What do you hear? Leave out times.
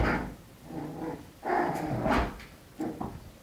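Small dogs fighting on a leather sofa.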